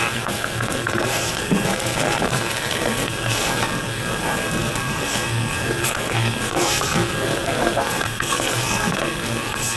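A dog's paws crunching and scuffling through snow as it plays with a ball, with a few sharp clicks, over a steady hiss.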